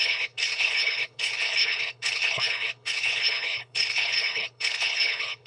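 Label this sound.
creaking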